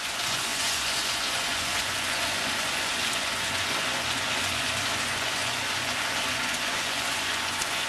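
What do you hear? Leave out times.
Sliced pork, potatoes, onion and carrot sizzling as they stir-fry in a pot, turned over with chopsticks.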